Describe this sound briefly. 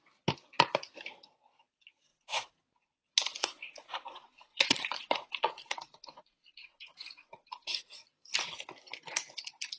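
Plastic shrink-wrap crinkling and tearing as it is stripped off a cardboard trading-card box.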